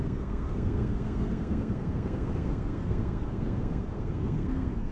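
Motorcycle ridden at road speed: a steady rush of wind on the microphone over the engine's running note, which comes through more clearly as a held tone near the end.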